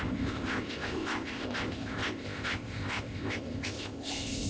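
Scissors cutting along a paper kurti pattern, a crisp snip about twice a second. Near the end the snipping gives way to a short hiss.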